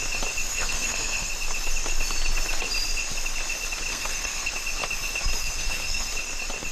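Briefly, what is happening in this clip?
Amazon rainforest insects trilling in a steady night chorus of high, pulsing tones.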